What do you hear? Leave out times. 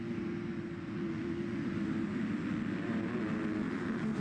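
Motocross bike engines revving hard and accelerating, their pitch rising and falling.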